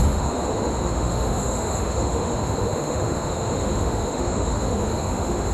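Insects trilling steadily at a high pitch over a low rumble, with one brief thump about a third of half a second in.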